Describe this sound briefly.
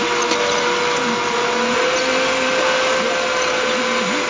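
A steady whine inside a moving car, holding almost one pitch, with faint short low notes under it.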